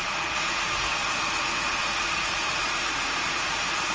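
BMW X5 E70 engine idling steadily, heard close up in the open engine bay while it warms up to bleed air from the cooling system.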